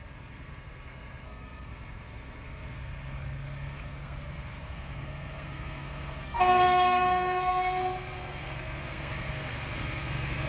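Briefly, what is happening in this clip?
Three DR V100 (class 112) diesel-hydraulic locomotives approaching under power, their engines' low rumble growing steadily louder as they near.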